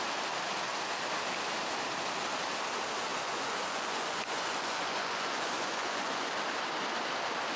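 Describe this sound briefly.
Rushing whitewater of a river running high over rapids, with trees standing in the floodwater: a steady, loud, even rush of churning water.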